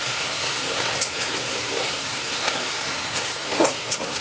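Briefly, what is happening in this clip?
Curried saltfish and onions sizzling in a pot as chunks of raw pumpkin are added and stirred in with a wooden spoon, with scattered knocks and scrapes of the spoon against the pot.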